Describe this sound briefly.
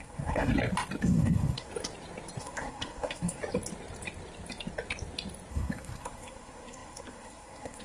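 Heavy rain falling on wet pavement, with close drops dripping and splattering in scattered ticks.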